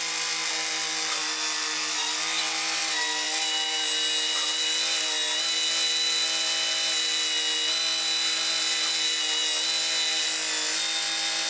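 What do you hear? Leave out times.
Kubota tractor's diesel engine running steadily while its loader works.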